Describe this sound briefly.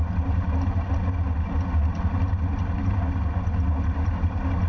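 Motorcycle engine running steadily while riding along, a continuous low drone with no pauses.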